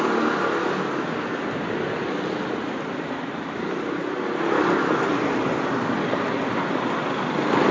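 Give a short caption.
Road traffic passing on a city street.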